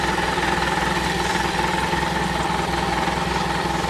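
Old Jeep's four-cylinder petrol engine idling steadily with an even, low pulsing beat, all four cylinders firing. The engine has just been revived after sitting unused for about five years.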